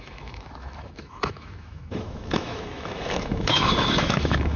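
Aggressive inline skates on concrete and rails: a sharp knock of the skates landing about one and a half seconds in, a lighter knock about halfway, then a louder scraping grind near the end.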